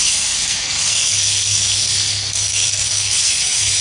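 A hand-held power tool grinding steel: a steady, hissing grind over a low motor hum that comes and goes.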